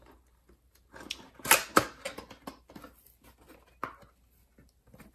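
Cardboard box being opened by hand: the flaps pulled open and folded back, with scraping and sharp cardboard clicks, the loudest cluster about one and a half seconds in.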